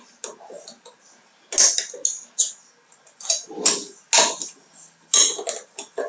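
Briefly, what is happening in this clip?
Irregular sharp clicks and taps of hand tools and small hard parts of a battery pack being handled on a workbench.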